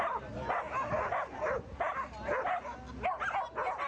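A dog barking in quick, high yips, about three a second, without pause.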